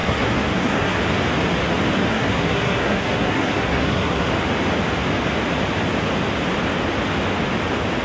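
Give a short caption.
Steady wind blowing through trees, a continuous rustling rush of leaves and branches.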